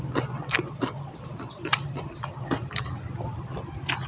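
People eating dried fish, rice and cucumber slices by hand: irregular chewing clicks and mouth smacks. A steady low hum runs underneath.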